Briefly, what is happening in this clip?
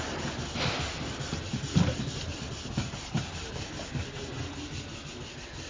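Cork block rubbed briskly back and forth along a waxed ski base, a steady scrubbing rasp with small knocks. The friction polishes and warms the freshly dried liquid wax into the base.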